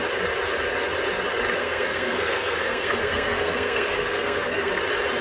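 Electric stand mixer running steadily, its motor and beater working batter of creamed butter, sugar and eggs in the steel bowl.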